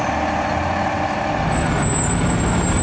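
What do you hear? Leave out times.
Fire engine's diesel engine pulling away and accelerating, its pitch climbing in repeated steps as it revs up through the gears.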